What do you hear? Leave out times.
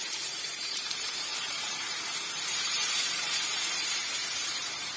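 Varai (barnyard millet) dosa batter sizzling with a steady hiss on a hot non-stick tawa as it is poured and spread in circles with a steel ladle.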